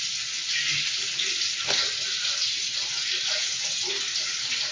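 Bacon sizzling in a frying pan: a steady, high hiss, with one faint click about two seconds in.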